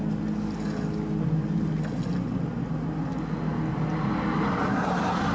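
A motor engine humming steadily, with a louder rush of noise swelling and fading near the end.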